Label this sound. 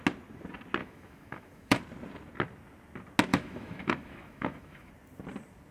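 fireworks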